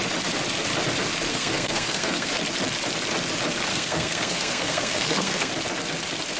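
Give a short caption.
Heavy rain mixed with hail pouring down and pelting pavement and vehicles: a dense, steady hiss with scattered fine ticks.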